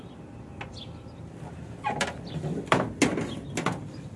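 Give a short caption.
Knocks and rattles from the body of a 1929 Ford Model A being handled.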